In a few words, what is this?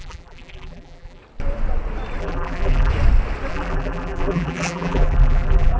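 wind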